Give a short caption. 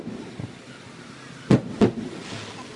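Aerial firework shells bursting at a distance in a series of sharp booms.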